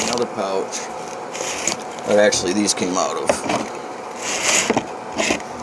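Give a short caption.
Small items being handled and packed on a wooden workbench: scraping, rubbing and a string of short knocks as metal tins are set down and the kit is pushed into a nylon pouch.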